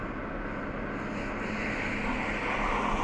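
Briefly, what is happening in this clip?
Car driving: steady engine and road noise that grows slowly louder.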